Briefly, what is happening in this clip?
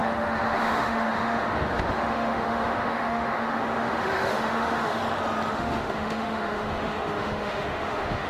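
Heavy truck's diesel engine running steadily while driving, heard from inside the cab with road and cab noise.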